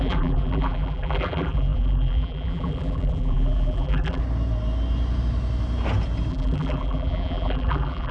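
Hitachi 125 WD wheeled excavator's diesel engine running steadily with a high hydraulic whine, as the bucket works the gravel with several short knocks and scrapes.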